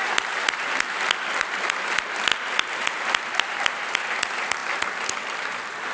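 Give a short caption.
Audience applause fading away.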